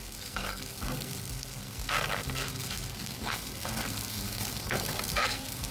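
Salmon fillets sizzling on a flat-top griddle while a metal spoon stirs a cream sauce in a pan, the spoon scraping the pan in short strokes several times.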